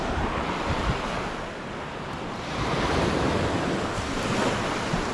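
Small waves breaking and washing up onto a sandy shore, with wind buffeting the microphone. The wash swells louder about halfway through.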